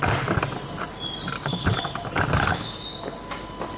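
A few sharp clicks or taps, with high wavering chirps in the middle; a faint steady tone sets in about two and a half seconds in.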